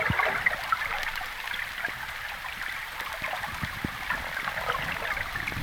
Ukmergė, Lithuania, river flow
Hydrophone recording of river Sventoji